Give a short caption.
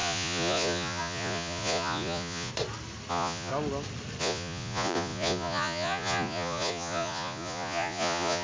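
A heavy fish knife chopping through raw tuna into a thick wooden chopping block.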